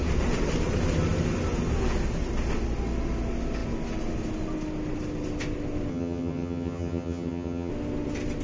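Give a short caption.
Scania OmniCity city bus heard from inside the passenger cabin while under way: engine and driveline whine falling as the bus slows.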